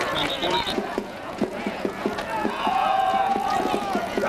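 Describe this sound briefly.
Many spectators' voices at once, shouting and calling over one another from the stands.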